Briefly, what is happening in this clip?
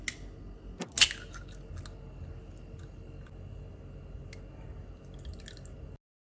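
Scattered sharp taps and knocks of eggs being cracked and handled over a plastic measuring jug on a countertop, against faint room tone.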